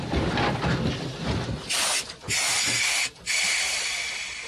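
Streetcar rattling along the rails, then air hissing out in three loud bursts about two seconds in, the last one trailing off.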